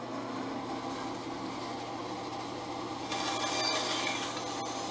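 Bandsaw running steadily with its motor hum. About three seconds in, the blade starts cutting through a small wood pen blank, adding a higher sawing hiss.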